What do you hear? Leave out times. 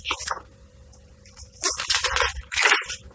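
Paper pages of a hardcover comic book being turned by hand, rustling and flapping in three bursts.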